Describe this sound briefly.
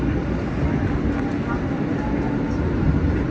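Interior ride noise of an R160B subway car with Siemens propulsion running at speed on an elevated track: a steady rumble of wheels on rail with a faint motor hum.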